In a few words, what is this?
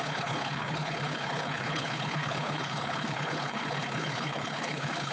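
outboard motor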